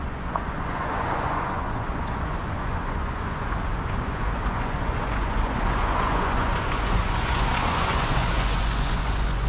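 Steady road and wind noise of a car driving, with a low rumble underneath, swelling louder about halfway through and easing off near the end.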